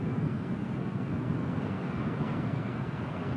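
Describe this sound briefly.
Steady low rumble of distant engine noise, with a faint high tone repeating in short pulses through most of it.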